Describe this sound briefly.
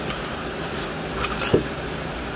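A few faint clicks and ticks of wire and glass and stone beads being handled against a metal hoop.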